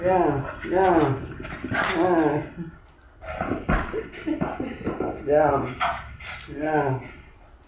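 A small dog whining and yelping in play, about five short cries that rise and fall in pitch, with a thump about halfway through.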